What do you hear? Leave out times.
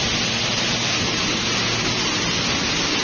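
Steady roar of a waterfall pouring into its plunge pool, a constant rush of falling and churning water.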